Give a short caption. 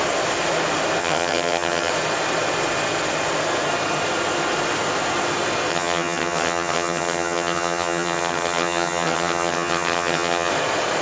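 Turbine Otter's GE H80 turboprop engine running steadily, a rush of noise with a steady whine, heard from inside the cockpit.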